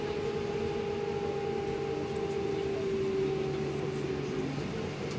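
Ride noise inside a bus on a wet road: a steady drivetrain whine, falling slightly in pitch, over tyre and road rumble. The whine fades out about three quarters of the way through.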